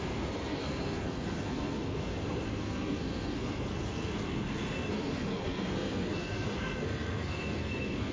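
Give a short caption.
Cars of a mixed freight train (boxcars and tank cars) rolling past: a steady, loud noise of steel wheels running on the rails. A faint thin squeal from the wheels comes and goes.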